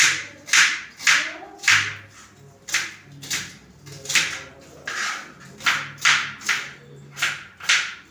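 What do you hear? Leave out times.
Kitchen knife chopping red onion on a cutting board.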